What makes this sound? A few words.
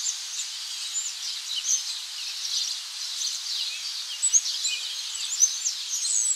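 birds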